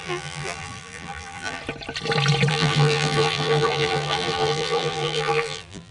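Water from a garden hose nozzle pouring down into a 4-inch PVC downspout drain pipe, rushing and splashing with a steady low tone under it. It grows louder about two seconds in as the pipe fills, and cuts off about five and a half seconds in as the hose is pulled out. The pipe fills and holds the water because it has sunk and lost its slope.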